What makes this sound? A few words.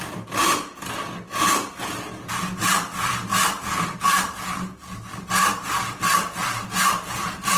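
hand saw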